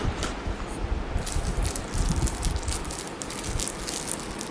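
Clear plastic wrapping crinkling and rustling as it is handled, with a dense run of small sharp crackles starting about one and a half seconds in.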